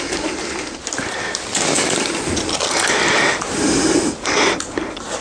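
A man breathing hard while bent over his work, with light scraping and rustling as self-adhesive sealing tape is pressed along the edge of an attic ladder frame.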